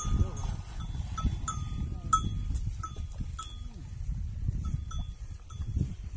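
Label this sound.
bell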